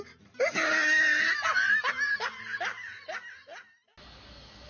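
A person laughing hard: a loud, wheezy, high-pitched burst, then a run of short laughs falling in pitch. About four seconds in it cuts off and a steady low background noise takes over.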